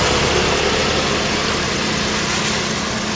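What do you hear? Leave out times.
A motor vehicle going past.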